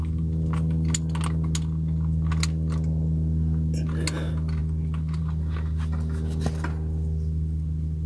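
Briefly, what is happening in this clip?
Irregular metallic clicks and clinks of a combination wrench working a bolt on the underside of a car, over a steady low hum.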